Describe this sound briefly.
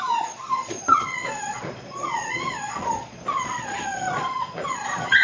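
A litter of 8-week-old Belgian Malinois puppies yipping and whining.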